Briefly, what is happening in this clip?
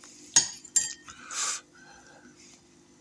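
A serving spoon clinking and scraping against a slow cooker's crock while pot roast is dished out.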